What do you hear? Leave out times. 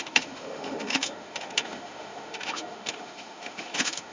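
Screwdriver taking screws out of a circuit board in a metal chassis: irregular sharp clicks and small metallic ticks.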